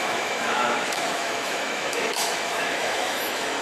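Café room tone with a steady background hum, broken by a small click about a second in and a sharper plastic click about two and a half seconds in as a plastic straw is pushed through the domed lid of a milkshake cup.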